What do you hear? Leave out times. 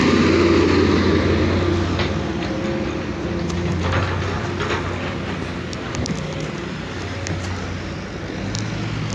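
Heavy machinery engine running steadily, likely that of the backhoe loader on site, its pitch wavering slightly.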